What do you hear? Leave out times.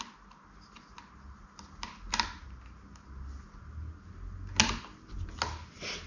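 Scattered metallic clicks and taps of a screwdriver working at a Honda CB650R's front brake lever pivot.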